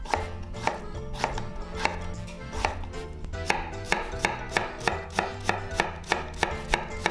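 Chef's knife chopping zucchini on a wooden cutting board, dicing the strips into a coarse mince. The knife strikes the board in a steady rhythm of about three to four cuts a second.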